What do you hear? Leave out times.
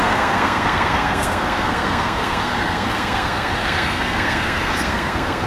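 Double-stack container train's well cars rolling past on the rails: a steady rumble of steel wheels on track.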